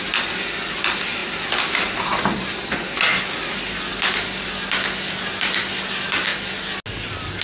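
Homemade DC-motor walking robot running on a hard floor: its curved plastic legs strike the ground in a regular series of sharp taps, roughly one and a half a second, over a steady hiss. The sound drops out for an instant near the end, then the taps go on.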